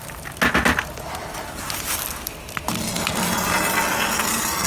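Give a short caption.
Metal ladle scraping and knocking against a cast iron skillet of molten lead as dross is skimmed off the melt.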